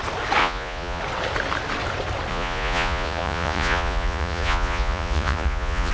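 Shallow stream water running over rocks and gravel, with wind rumbling on the microphone that grows heavier near the end.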